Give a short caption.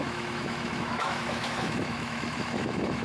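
JCB skid steer's diesel engine running as the machine creeps forward.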